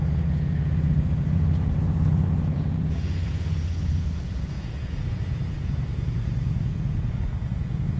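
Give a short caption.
Southern Pacific 2472, a 1921 Baldwin 4-6-2 Pacific steam locomotive, moving slowly with a steady low rumble.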